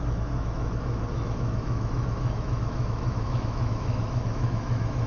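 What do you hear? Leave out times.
Pakistan Railways GEU-40 diesel-electric locomotive's engine running with a steady low drone as it shunts a hopper wagon slowly past, with a few faint clicks from the wagon's running gear.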